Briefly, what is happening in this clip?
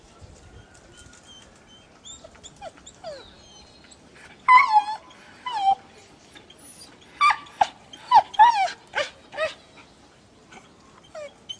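A dog giving excited, high-pitched yelping barks.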